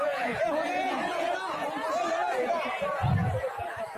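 Speech only: a man talking fast into a stage microphone, with other voices chattering over him.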